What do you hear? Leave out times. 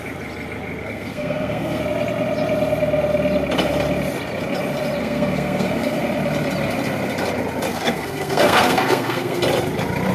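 Linde forklift engine running, its pitch rising and falling as the truck lifts, carries and manoeuvres a pallet load, with a steady high whine over it. One sharp knock late on.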